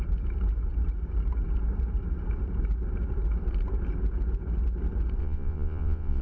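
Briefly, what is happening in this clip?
Steady low rumble of wind buffeting a handlebar-mounted camera's microphone as a mountain bike rolls over a gravel road, with scattered small clicks and rattles from the tyres and bike.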